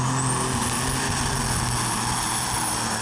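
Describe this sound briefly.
Pulling tractor's engine running hard as it drags a weight-transfer sled down the track.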